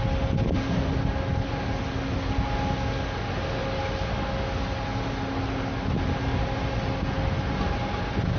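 Steady low hum of a large container ship's engines and machinery as it passes, a few held tones over a rumble. Wind buffets the microphone in gusts, hardest about half a second in and near the end.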